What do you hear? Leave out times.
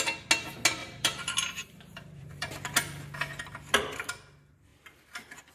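Ratchet wrench clicking in quick runs and steel tools clinking as bolts are run down on a Massey Ferguson tractor's hydraulic lift pump mounting.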